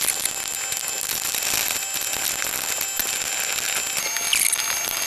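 Hex key turning a small bolt in a wooden drone frame plate: a stream of irregular metal clicks and scrapes with handling noise, a few clicks louder than the rest.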